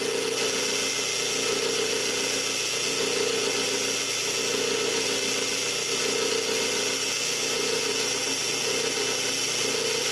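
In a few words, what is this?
drill press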